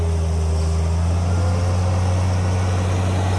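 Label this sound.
bulldozer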